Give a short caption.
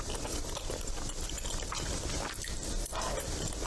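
Close-miked chewing of chewy rice cakes in thick sauce (tteokbokki): loud, wet, sticky mouth sounds with many quick irregular clicks and smacks.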